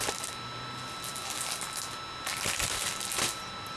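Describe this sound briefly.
Clear plastic wrapping on packs of paper doilies crinkling in a few short bursts as the packs are handled.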